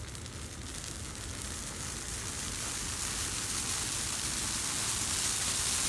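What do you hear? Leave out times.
A Christmas tree catching fire.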